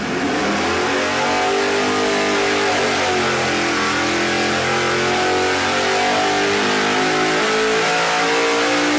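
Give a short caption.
358-cubic-inch small-block Chevy V8 race engine under load on an engine dyno, running steadily at about 2,800 rpm.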